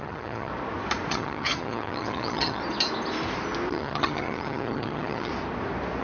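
A handful of small, irregular metallic clicks and taps from a socket tool and bolts being undone from the generator cover of a motorcycle engine, over a steady faint background hum.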